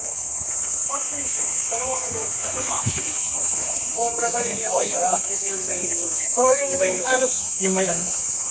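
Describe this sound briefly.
Steady high-pitched insect drone from crickets or cicadas.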